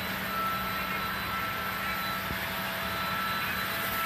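Steady mechanical hum: a low drone under an even hiss, with a faint high whine that comes and goes, and one soft knock about halfway through.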